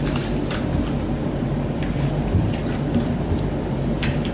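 Handling of a Skittles wrapper and a plastic water bottle: a few faint clicks and crinkles as the candies go into the bottle, then a sharper click near the end as the screw cap goes on.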